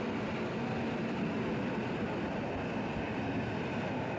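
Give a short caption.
EN57AKM electric multiple unit pulling out and accelerating past along the platform.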